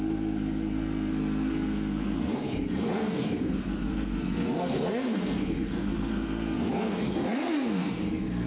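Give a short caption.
Yamaha YZF-R1 inline-four sportbike engine idling on a rear stand and revved in a series of quick throttle blips that rise and fall in pitch.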